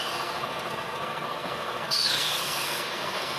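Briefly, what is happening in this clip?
Terrazzo tile machine running: a steady hum from the mixer and press motors.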